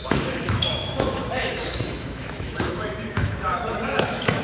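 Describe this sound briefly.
Basketball game in a gym: the ball bouncing on the hardwood court in sharp thuds, under the steady voices of players and spectators calling out, echoing in the large hall.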